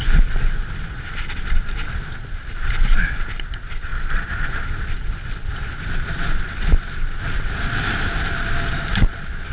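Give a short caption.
Mountain bike ridden over a rocky trail: a continuous rumble and rattle of tyres, frame and handlebars over stones, broken by many sharp knocks from harder hits.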